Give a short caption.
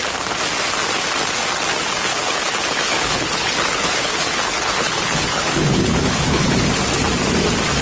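Heavy rain falling steadily.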